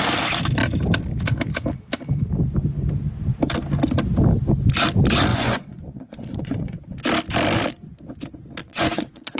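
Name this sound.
ratchet wrench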